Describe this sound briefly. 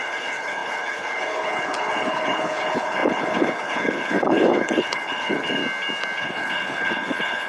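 Railroad grade-crossing warning bell ringing steadily.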